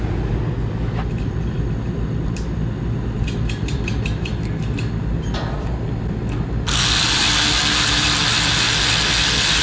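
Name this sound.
electric ratchet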